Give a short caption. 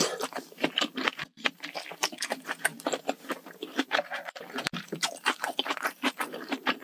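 Close-miked mouth sounds of eating spicy hot pot (malatang): wet chewing and crunching of its vegetables, noodles and tofu skin.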